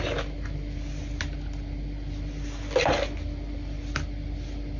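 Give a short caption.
A spatula scooping stiff meringue from a bowl and dropping it onto a cake, making three short soft knocks and scrapes.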